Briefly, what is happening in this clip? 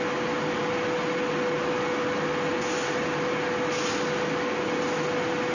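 Tile adhesive open-mouth bag packing line running: loud, steady machine noise with a constant whine.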